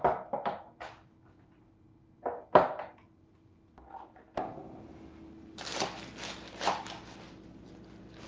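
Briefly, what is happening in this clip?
Eggs set into a clear plastic egg-storage tray, giving a few separate light knocks of shell on plastic.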